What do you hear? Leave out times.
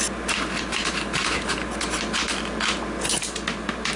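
Small sharp clicks and taps from a hot glue gun and fingers working at a laptop's plastic chassis while glue is dabbed around a charging jack.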